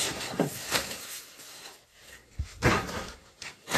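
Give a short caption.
Polystyrene packaging pillar being pulled off the corner of a dishwasher, scraping and rustling against the plastic wrap in two spells with a few knocks.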